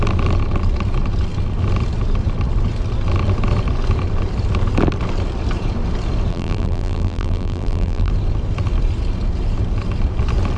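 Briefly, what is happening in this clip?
Steady rush of wind and tyre noise while riding a bicycle on a paved path, with a few light clicks.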